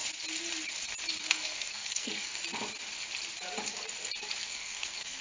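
Sliced red onions sizzling in olive oil in a frying pan over low heat: a steady sizzle with scattered crackles. A slotted spatula scrapes and turns the onions in the pan.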